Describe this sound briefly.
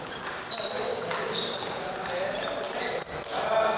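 Table tennis balls clicking off paddles and tables at irregular intervals, over a steady murmur of people talking in a large sports hall.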